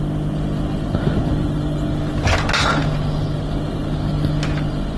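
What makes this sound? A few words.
electrical hum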